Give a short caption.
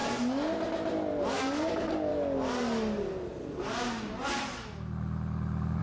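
Maserati MC12 Stradale's V12 revved repeatedly in rising and falling blips.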